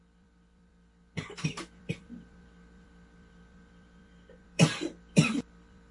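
A person coughing: a quick run of short coughs about a second in, then two sharp coughs near the end.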